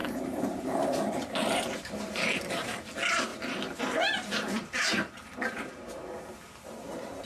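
Jack Russell Terrier puppies play-fighting, giving small growls and yelps, with a short run of high squeaks about four seconds in. The noise dies down near the end.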